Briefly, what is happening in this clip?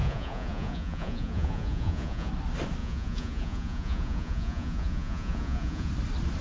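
Open-air background with a steady low rumble and a few faint, scattered taps.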